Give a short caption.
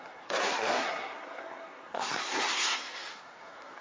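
Weco 27 Titans consumer firework cake firing shot after shot.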